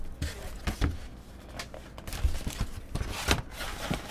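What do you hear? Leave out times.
A tear strip is ripped along a sealed paper envelope.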